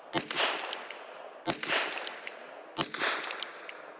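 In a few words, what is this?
revolver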